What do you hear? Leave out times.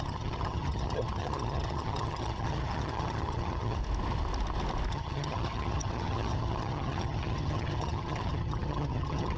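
Steady wind noise on a bike-mounted camera's microphone over the rumble of bicycle tyres rolling on a gravel road.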